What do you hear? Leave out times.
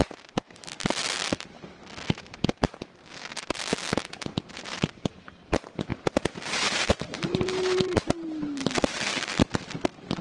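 Aerial fireworks going off: a run of bursts with dense crackling throughout.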